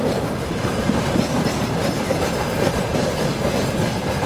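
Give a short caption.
Freight train of boxcars and hopper wagons rolling past, its wheels clattering over rail joints in a steady, uneven clickety-clack over a continuous rumble.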